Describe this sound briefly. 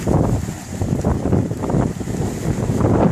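Wind buffeting the microphone in uneven gusts over the rush of water past the hull of a 42 ft Endeavour sailboat heeled under sail.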